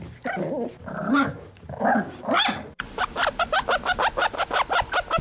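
A pug gives a few short, irregular whines and yips. About two and a half seconds in, these give way to guinea pigs squeaking in a fast, even series of short squeaks, about six or seven a second.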